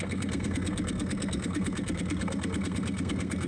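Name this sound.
boat engine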